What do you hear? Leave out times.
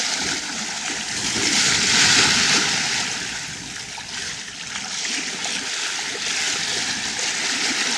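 Sea water rushing and splashing along the hull of a sailing yacht under way, the bow wave's noise swelling and easing several times.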